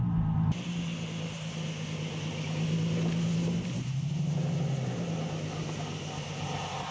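Nissan 300ZX's V6 engine running steadily while the car drives, its pitch dipping briefly and coming back midway. A hiss of road or wind noise comes in suddenly about half a second in.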